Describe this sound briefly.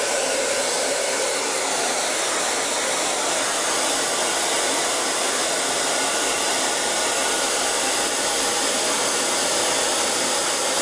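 Handheld hair dryer running steadily, blowing into a wet dog's fur, its tone shifting a little as it is moved over the coat.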